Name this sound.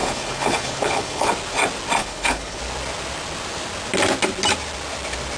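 hand tool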